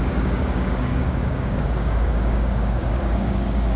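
Heavy trucks' diesel engines running as they drive through deep floodwater, with water surging and splashing around their wheels in a steady low rumble.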